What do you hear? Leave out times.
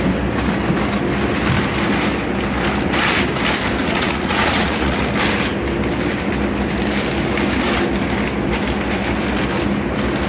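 Plastic packaging and cardboard rustling and crinkling as parts are pulled from a carton, with a few louder crackles, over a steady low hum.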